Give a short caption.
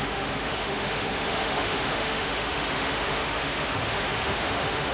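Sea waves washing against a rocky breakwater.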